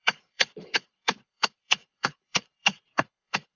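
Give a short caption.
A hammer driving a stake into garden soil.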